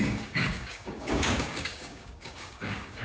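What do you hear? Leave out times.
Wire fox terrier puppies at play: a handful of short, sudden dog sounds.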